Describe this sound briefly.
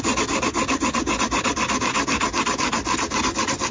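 Colored pencil shading on sketchbook paper: a steady scratchy rub of rapid back-and-forth strokes.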